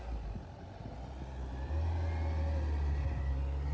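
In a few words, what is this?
jeep engine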